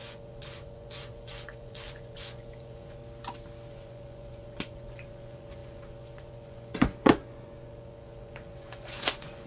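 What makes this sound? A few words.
aerosol spray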